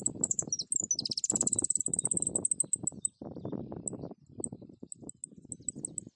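Caged saffron finch singing: a fast, high trill that dips in pitch, from about half a second in to past the middle, with short high ticks repeating around it. A loud, irregular low rumble runs underneath.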